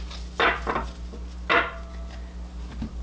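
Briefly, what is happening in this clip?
Tarot deck being shuffled by hand.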